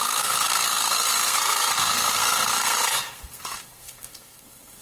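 Power tool motor running steadily with a slightly wavering whine, then cutting off abruptly about three seconds in.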